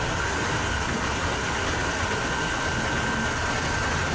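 Steady rushing background noise with a thin, high, steady whine.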